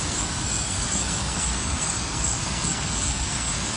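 Outdoor field ambience: insects chirping in a fast, even train of short high pulses over a steady low rumble on the microphone.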